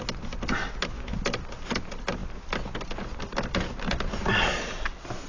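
Quick, irregular clicks and light rattles of plastic parts and a small screwdriver being handled while a steering-column clock spring is fitted, with a brief scraping rustle about half a second in and again about four and a half seconds in.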